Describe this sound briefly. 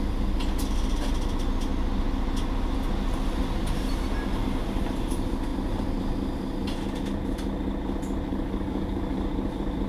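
Mercedes-Benz Citaro G C2 articulated city bus idling steadily at a stop, its engine giving a constant hum.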